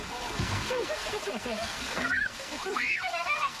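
Water splashing as a child comes off the end of a water slide into the pool, with a loud rush of water about the first half-second, under the chatter of people around the pool.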